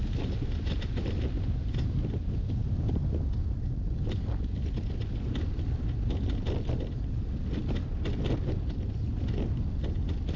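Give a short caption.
Wind buffeting the microphone of a GoPro Hero9 mounted on a moving bicycle, a steady low rumble, with frequent small knocks and rattles throughout.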